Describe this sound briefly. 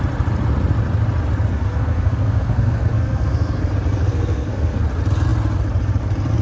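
Quad-bike (ATV) engines running as the machines ride over rough desert ground, a steady mechanical drone with a low rumble.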